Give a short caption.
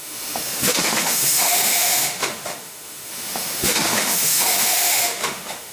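Automatic tube filling and sealing machine running through its cycle.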